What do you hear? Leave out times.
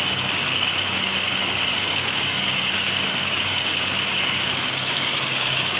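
Steady hum of running paper straw machinery with a constant high-pitched whine.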